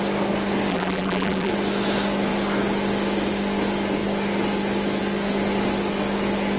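Steady mechanical hum with a constant low tone and an even hiss over it, like a motor or fan running.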